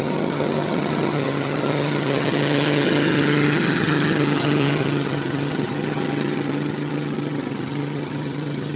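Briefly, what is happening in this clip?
A motor vehicle passing by.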